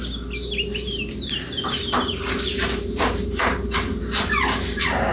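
A small puppy whining in high, thin, falling cries, then giving a string of short yelps through the second half.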